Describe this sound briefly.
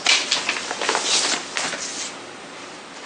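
A vinyl record in a plastic sleeve being handled: crinkling with a few sharp clicks and taps.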